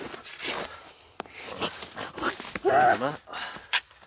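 Spade digging into crumbly soil and grass sod, several short crunching and scraping strokes with a sharp click about one and a half seconds in. A brief voice comes in about three seconds in.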